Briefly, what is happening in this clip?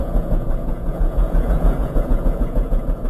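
Royal Enfield Thunderbird 350's single-cylinder engine running at idle through its chrome silencer, with an even, pulsing exhaust beat.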